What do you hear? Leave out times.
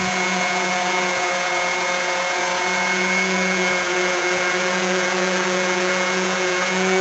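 A motor running steadily in the workshop: a constant pitched hum with a thin higher whine.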